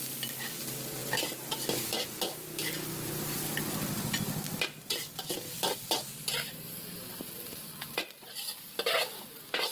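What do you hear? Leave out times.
Fried rice with egg, beef and vegetables sizzling in a large wok while a metal spatula stirs and tosses it, clacking and scraping against the wok many times.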